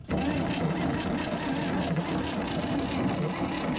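Starter motor cranking the 1957 Chevy truck's inline-six engine over at a steady pace, turning it freely without it firing. It starts abruptly about a third of a second in.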